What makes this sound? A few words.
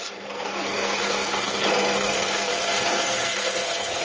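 power saw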